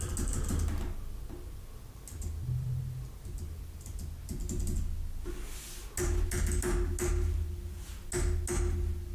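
Keys being pressed on an Apple Magic Keyboard while pairing it: a few light clicks early on, then a quick run of about six sharp keystrokes a little past halfway.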